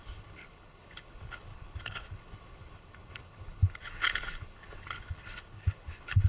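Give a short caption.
Skis scraping and knocking on rock and hard-packed snow.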